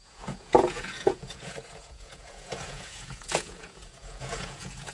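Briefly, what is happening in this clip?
Insects chirping in quick high repeats over faint taps.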